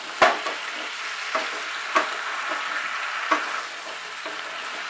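Mixed vegetables sizzling in hot mustard oil in a kadai over a high flame, stirred with a spatula that scrapes and knocks against the pan every half second to a second, loudest about half a second in.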